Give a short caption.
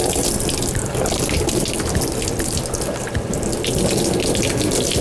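Water running from a handheld sink sprayer wand onto a wet dog's coat, splashing and dripping into the sink with an irregular patter.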